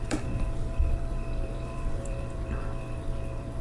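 Oracle cards handled on a cloth-covered table: one sharp click about a third of a second in, then a soft low thump about a second in, over a faint steady room hum.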